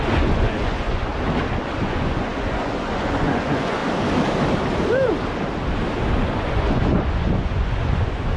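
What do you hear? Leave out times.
River water rushing steadily and loudly around the raft, with wind noise rumbling on the microphone.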